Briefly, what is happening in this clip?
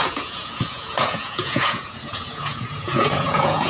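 A metal spoon stirring and scraping chicken pieces in an aluminium rice-cooker pot.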